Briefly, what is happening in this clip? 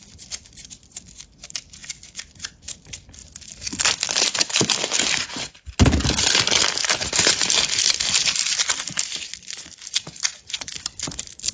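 Thin foil wrapper of a Kinder Surprise chocolate egg crinkling and tearing as fingers peel it away from the egg. Short scattered bursts of crinkling come first.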